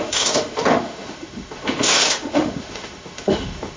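Ratchet wrench tightening the bolts on a motorized towing dog's frame after its drive chain has been tensioned: a few short ratcheting rasps with pauses between.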